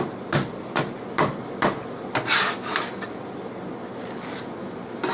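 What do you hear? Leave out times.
A plastic spatula tapping against an electric griddle and the toast on it.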